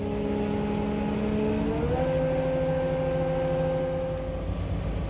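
Kato mobile crane's diesel engine running steadily, then rising in pitch about two seconds in and holding at higher revs as the hoist winch takes in the wire rope under load, heard from inside the cab.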